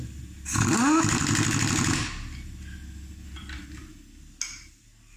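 Pneumatic impact wrench spinning up and hammering for about a second and a half on a nut of a truck's air brake booster, over a steady low hum; a single sharp click follows near the end.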